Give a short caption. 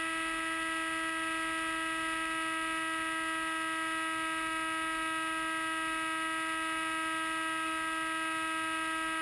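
Model airplane's motor and propeller running at full throttle, a steady high-pitched whine heard from a camera mounted on the plane.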